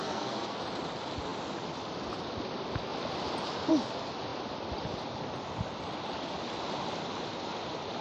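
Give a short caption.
Fast, muddy river rushing steadily below a log footbridge. A few brief knocks cut through the water.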